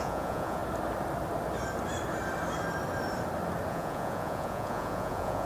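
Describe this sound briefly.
Steady wind noise on the microphone.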